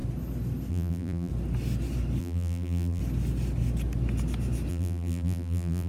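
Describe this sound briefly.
White oil pastel stick scratching and rubbing on black construction paper in short, quick strokes as the whites of the eyes are coloured in, over a steady low hum.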